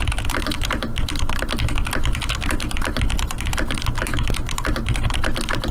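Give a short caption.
Continuous fast typing on a Discipline 65 custom mechanical keyboard with lubed Alpaca linear switches, a POM plate and an acrylic case: a steady stream of key clacks, broken by a few brief pauses.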